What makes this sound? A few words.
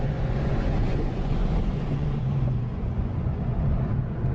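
car engine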